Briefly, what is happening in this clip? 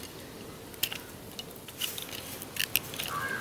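Small knife clicking and scraping against mussel shells as they are opened, a few sharp clicks.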